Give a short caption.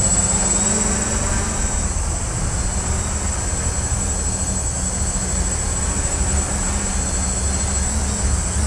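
Small electric quadcopter's brushless motors and propellers buzzing steadily, with a high whine, the pitch wavering up and down as the throttle changes.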